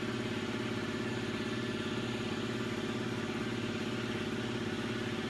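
Power tool running steadily on a bolt, a loud buzz with a fast, even pulse, as the instrument-panel support bolt is run out of the firewall; it stops abruptly near the end.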